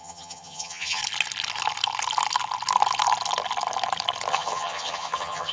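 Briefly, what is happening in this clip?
Coffee poured in a stream into a ceramic mug, splashing and filling.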